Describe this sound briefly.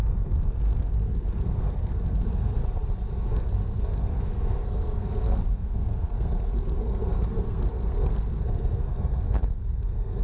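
Wind rushing over a GoPro microphone on a bicycle at racing speed.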